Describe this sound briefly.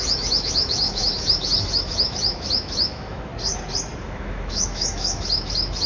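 Tailorbird calling.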